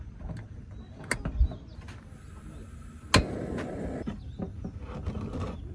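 Light metal clicks from a stovetop hot sandwich maker's handles and latch. About three and a half seconds in comes one sharp clack as the press is opened, followed by about a second of hissing.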